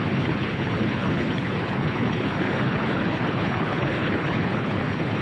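Steady rushing, water-like noise with no pitch or rhythm.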